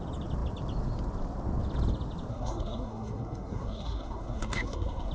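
Small songbirds at a ground feeder giving four or five short, rapid ticking trills, with a few sharp taps about three-quarters of the way through as a bird pecks among the seeds close to the microphone, over a low steady rumble.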